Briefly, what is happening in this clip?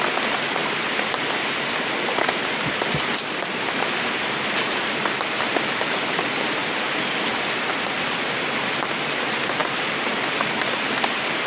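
Steady rain falling, with scattered short sharp clicks and taps.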